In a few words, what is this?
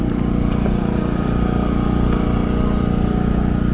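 vehicle engine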